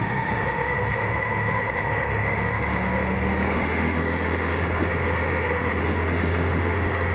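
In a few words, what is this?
go-kart engine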